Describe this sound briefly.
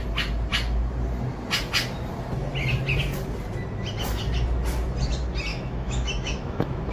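White-spectacled bulbul fledglings squawking to beg as an adult feeds them.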